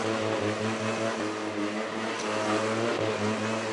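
GasGas trials motorcycle engine running at steady, raised revs, its pitch rising and dipping slightly as the bike is ridden slowly. A single sharp click about three seconds in.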